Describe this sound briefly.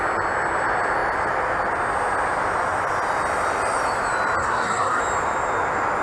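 Electric RC flying wing on a 4S battery, flying at a distance: faint high motor-and-propeller whine that bends in pitch as it passes, over a steady rushing noise.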